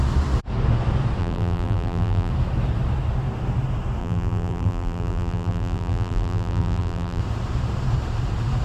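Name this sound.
ambient noise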